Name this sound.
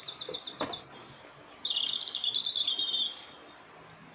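bird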